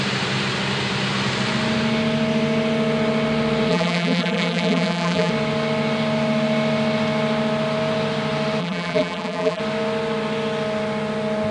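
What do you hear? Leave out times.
New Holland FR9060 self-propelled forage harvester chopping maize: a steady drone of engine and cutterhead under a loud rushing hiss of crop being blown out of the spout.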